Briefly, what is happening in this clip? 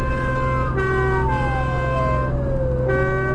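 Fire engine running on sirens.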